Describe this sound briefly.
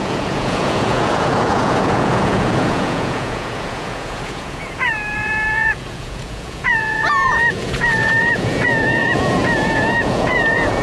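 Sea surf breaking and washing against the shore below, the noise rising and falling in slow swells.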